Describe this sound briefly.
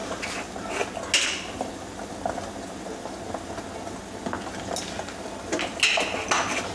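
Kitchen clatter of glass spice jars and their metal lids: scattered clinks and knocks as jars are picked up, opened, shaken over a clay pot and set down.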